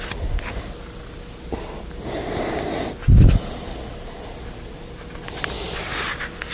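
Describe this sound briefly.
Rubbing and bumping noises as a long-haired Persian cat presses its fur against the phone's microphone.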